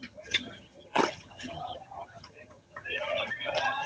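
A single sharp pop of a pitched baseball landing in the catcher's leather mitt, about a second in, on a pitch taken for a ball high.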